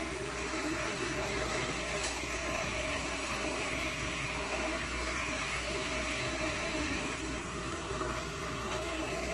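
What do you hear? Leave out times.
Hitachi hydraulic excavator's engine running with a thin steady whine.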